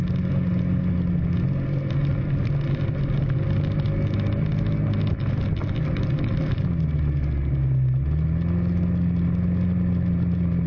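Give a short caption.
ATV engine running steadily under way, heard close up from the handlebars.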